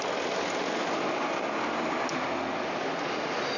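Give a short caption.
Steady street traffic noise, with a few sharp clicks of wooden chess pieces being set down on a wooden board during blitz play.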